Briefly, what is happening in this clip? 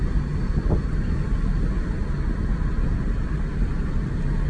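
Steady road and engine noise inside a Mazda car's cabin while cruising at an even speed, a low rumble with tyre hiss that does not change.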